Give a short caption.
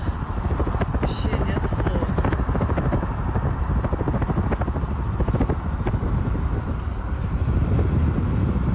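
Steady road and wind noise of a car moving at highway speed, heard from inside the car.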